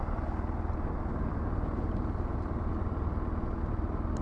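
Motorcycle engine idling steadily close to the microphone, a continuous low running sound with no revving.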